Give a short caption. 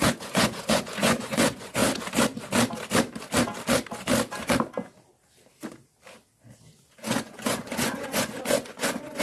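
Beetroot being grated on a stainless-steel box grater.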